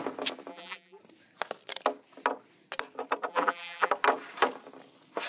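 Ice hockey shot off a plastic shooting pad: the Easton RS65 stick blade strikes the puck with a sharp crack, followed by a run of clicks and taps of stick blade and puck on the pad.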